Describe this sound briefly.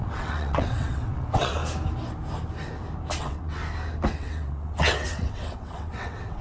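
A person breathing hard through a burpee workout.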